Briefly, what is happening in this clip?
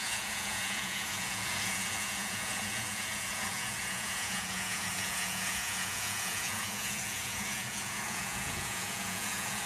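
Long steelworks oxy-fuel cutting torch running, its oxygen jet giving a steady loud hiss as it burns through a thick steel machine housing and shaft.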